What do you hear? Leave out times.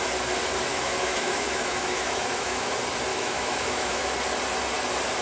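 Handheld hair dryer blowing steadily on wet hair: an even, unbroken rushing noise.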